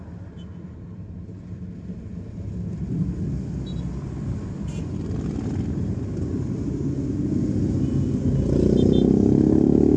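A column of motorcycles passing on a road, with a van and a car going by among them. The engine noise builds steadily and is loudest near the end, as motorcycles go by close.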